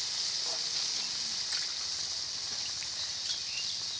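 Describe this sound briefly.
Kofta curry simmering in a kadhai: a steady high sizzling hiss that slowly dies down as the gravy settles after a little water has gone in, with a few light pops.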